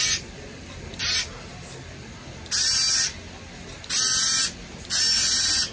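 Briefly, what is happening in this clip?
Skil 4V cordless screwdriver's small electric motor and gearbox whirring with no load as the trigger is pressed and released. There are two brief blips.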